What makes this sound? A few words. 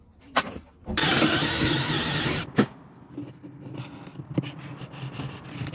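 power drill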